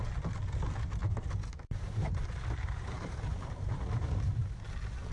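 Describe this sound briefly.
Ice-fishing sled being dragged over crusty snow and ice, with the camera riding on it.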